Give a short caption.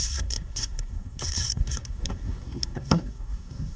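Wind and water noise on a fishing kayak at sea: a steady low rumble of wind on the microphone with bursts of hiss. Scattered knocks and clicks run through it.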